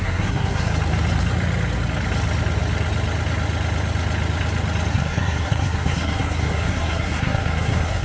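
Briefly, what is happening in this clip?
Massey Ferguson 1020 compact tractor's diesel engine running steadily as the tractor is driven, a low, even drone.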